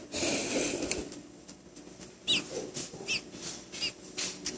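A baby American robin nestling giving a few short, high peeps in the second half, the first the loudest, with soft rustling of it being handled on a towel in the first second. The nestling has just been hand-fed and is tired.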